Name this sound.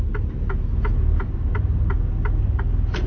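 turn indicator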